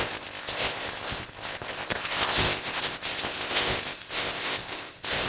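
Clear plastic packaging crinkling and rustling loudly as it is pulled and worked open by hand, in uneven surges with no let-up.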